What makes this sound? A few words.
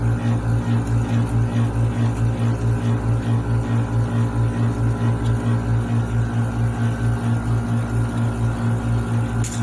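film coater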